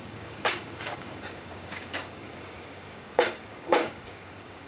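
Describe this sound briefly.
Heavy 104 lb Parker 4X bench vise being lifted off its stand and set down.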